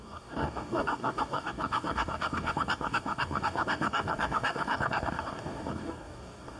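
A coin scratching the coating off a scratch-off lottery ticket in quick, even back-and-forth strokes, several a second. The scratching starts about half a second in and stops about a second and a half before the end.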